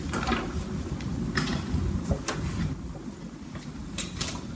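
Footsteps and the rustle of loose paper sheets being handled at a lectern: a handful of short, scattered knocks and rustles over a low room hum.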